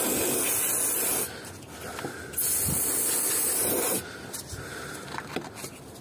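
Aerosol can of silicone oil spraying in two hissing bursts, one of about two seconds and then one of about a second and a half, followed by faint rubbing and a few light clicks.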